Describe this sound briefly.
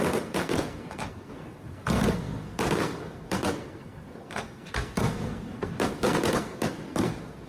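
Aerial firework shells bursting one after another: sharp booms at an irregular pace, sometimes several in quick succession.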